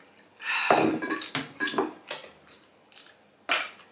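Tableware clattering during a meal: a ceramic soup bowl set down on a wooden table and a spoon clinking against a steel plate. The loudest clatter comes a little over half a second in, followed by a few light clicks and one sharp clink about three and a half seconds in.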